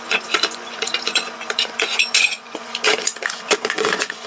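Scraping and clattering as fried dried chiles are emptied from a pan into a plastic blender jar: a run of short, irregular scrapes and knocks. Near the end the jar is handled and set onto the blender base.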